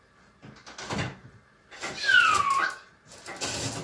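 Plastic filter and front panel of a wall-mounted split air conditioner's indoor unit being worked loose by hand: a light knock about a second in, then a squeak falling in pitch, and a scraping rustle near the end as a dust filter slides out of its slot.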